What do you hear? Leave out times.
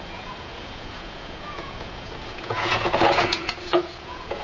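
Handling noises of a metal ruler and a cardboard milk carton on a cutting mat.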